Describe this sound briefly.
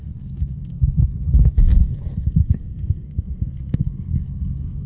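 Muffled underwater sound from a submerged camera: a steady low rumble of water moving against the housing, with scattered small clicks and knocks.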